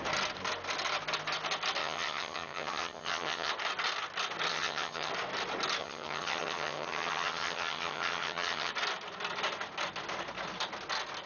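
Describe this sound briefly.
A vehicle driving over a rough track.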